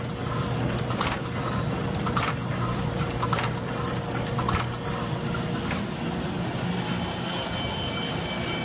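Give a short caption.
Automatic saw-sharpening grinders running.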